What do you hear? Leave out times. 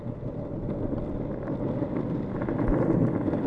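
Longboard wheels rolling over rough tarmac.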